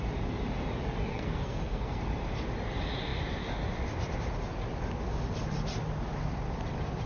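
Oil-paint brush scratching over a painting panel in faint, irregular strokes, over a steady low background rumble.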